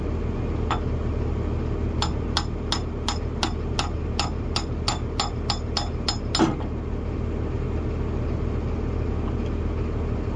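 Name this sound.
hammer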